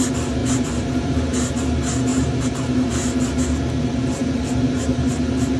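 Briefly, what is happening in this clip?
Marker pen drawing on sketchbook paper: many short, irregular scratchy strokes over a steady low hum.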